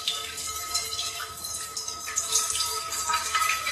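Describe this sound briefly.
Salt water from a neti pot running out of a nostril and dripping faintly into a stainless steel bowl.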